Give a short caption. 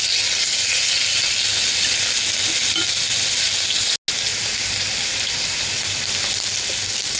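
Pork slices sizzling on an electric grill plate.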